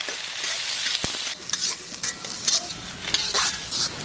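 Sliced onions sizzling in hot oil in a black iron kadai, with a steady hiss. From about one and a half seconds in, a metal ladle stirring them gives many short scrapes and clicks against the pan.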